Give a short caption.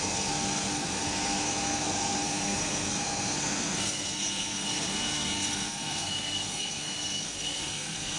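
HOMAG Optimat BOF CNC woodworking machining center running and machining wood.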